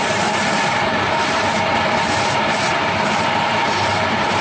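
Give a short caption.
Electric wood lathe motor running steadily with a walnut vase spinning on it, while sandpaper is pressed against the turning wood in short strokes that add an on-and-off hissing scratch.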